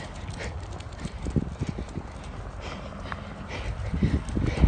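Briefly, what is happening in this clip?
Rhythmic footsteps of a person walking and jogging on a paved path while carrying the camera.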